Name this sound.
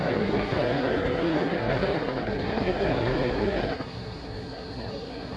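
wind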